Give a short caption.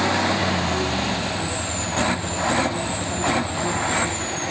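Six-wheeled truck-trial prototype's engine labouring and revving up and down as it crawls down and climbs a steep dirt slope.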